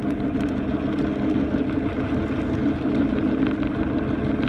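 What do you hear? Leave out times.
Ride-on miniature train running steadily along its track, heard from on board.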